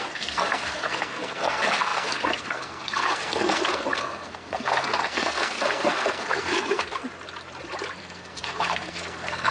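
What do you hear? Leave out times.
Hands splashing and sloshing in shallow stream water in irregular bouts, with quieter stretches between.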